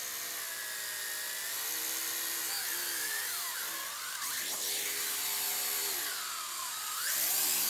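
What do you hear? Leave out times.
Small quadcopter drone's electric motors and propellers whining in flight, the pitch rising and falling constantly as the throttle is worked to keep the drone under control.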